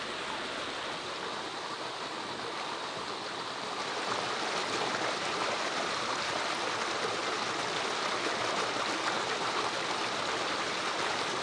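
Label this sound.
stream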